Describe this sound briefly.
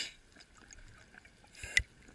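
Scuba diver breathing through a regulator.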